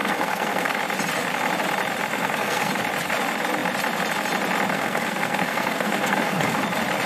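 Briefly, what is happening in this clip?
Rail cart running along the track with a loud, steady mechanical clatter and drone.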